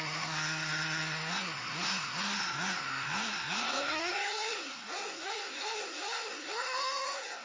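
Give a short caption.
Small nitro glow engine of a 1/10-scale CEN RC car running on a stand: it idles.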